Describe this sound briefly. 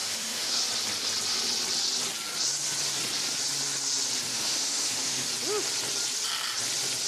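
Stihl FSA 135 R battery-powered trimmer running steadily as it cuts through tall weeds: a continuous high hiss over a steady low electric hum.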